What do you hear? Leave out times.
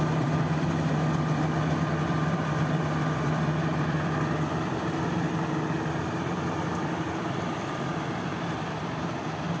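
Engine of a BIMO 102 crawler rice combine harvester running steadily under load while it harvests rice, a continuous low mechanical hum that slowly grows fainter as the machine moves away.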